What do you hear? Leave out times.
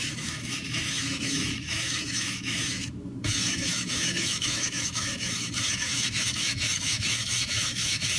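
Wire brush scrubbing rapidly back and forth over torch-charred oak, scraping away the loose char and ash, which is the brushing stage of a shou sugi ban (yakisugi) finish.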